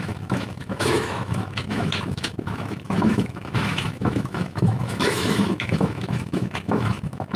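Two people eating rice and curry with their hands from steel plates: wet squelching as fingers mix and scoop the rice, with chewing and mouth sounds, in irregular bursts.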